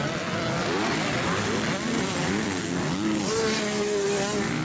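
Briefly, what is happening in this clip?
Several motocross bikes' engines revving up and down as the riders accelerate through a corner, their pitches rising and falling over one another.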